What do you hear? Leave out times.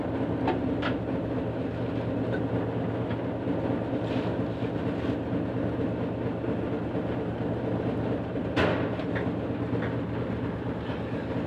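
A cargo vessel's engine running with a steady low drone while rough waves break against the bow, with several short splashes of spray.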